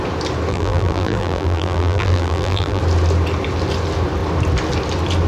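Chewing and the soft squish of fingers working rice and mashed pumpkin on a metal plate, with scattered small clicks of mouth and hand, over a low steady hum.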